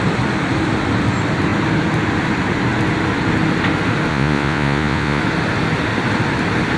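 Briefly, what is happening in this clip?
Steady hum and hiss of a diesel passenger train standing idle at a station platform.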